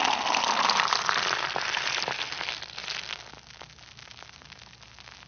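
Beer fizzing in a glass: a hiss of foam and bubbles full of tiny crackles, dying away over about three seconds to a faint crackle.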